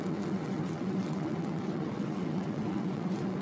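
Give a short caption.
Steady drone of a Boeing 747's jet engines heard from inside the passenger cabin while the airliner taxis, with a deep hum underneath.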